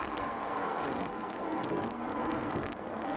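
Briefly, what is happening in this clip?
Steady road noise from a car driving at highway speed: tyres on pavement and wind.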